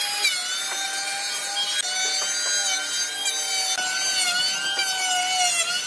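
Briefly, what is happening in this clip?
Power tools working wood in a string of short cuts.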